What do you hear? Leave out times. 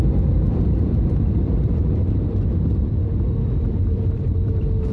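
Cabin noise of a jet airliner on the runway: a steady engine and rolling rumble with a faint engine whine.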